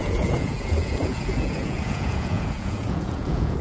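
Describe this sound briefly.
Child's battery-powered ride-on toy Jeep (Power Wheels) driving across asphalt: a steady, rough rumble of its plastic wheels and drive.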